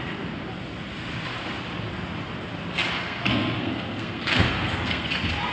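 Ice hockey game heard from the stands: a steady din of arena noise, then three sharp knocks of play on the ice about three, three and a half and four and a half seconds in, the last the loudest.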